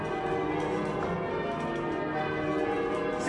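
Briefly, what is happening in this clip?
Church tower bells ringing changes: a peal of many bells struck in continuous rotating sequence, their tones overlapping at a steady level.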